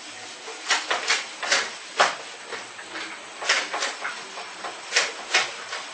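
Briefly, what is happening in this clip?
A handheld whiteboard eraser rubbed across a whiteboard in a run of short, irregular swipes.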